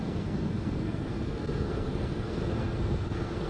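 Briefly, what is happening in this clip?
Steady, loud road and wind rumble of a moving vehicle.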